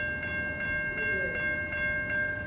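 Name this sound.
crossing bell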